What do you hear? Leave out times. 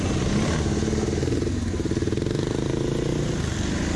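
Kawasaki Brute Force 750 ATV's V-twin engine running hard under changing throttle, its pitch rising and falling again and again as it is ridden.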